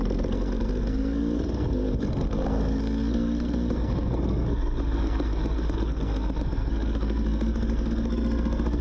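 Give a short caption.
Dirt bike engine running as the bike is ridden slowly, its pitch rising and falling with the throttle several times.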